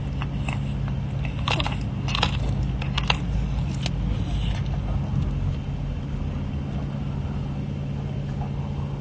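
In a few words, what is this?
cat chewing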